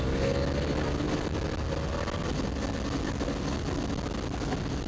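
Motorcycle engine running while riding, its note rising slightly at first and then holding steady, with wind and road noise on a helmet-mounted microphone.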